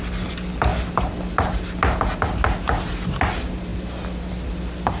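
Chalk writing on a blackboard: a string of short, irregular taps and scrapes as the strokes are made, thinning out in the last couple of seconds.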